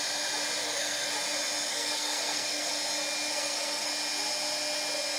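Homemade CNC router's spindle running at steady high speed while its bit carves wood: a constant whine made of several fixed tones over an even rushing noise, unchanging throughout.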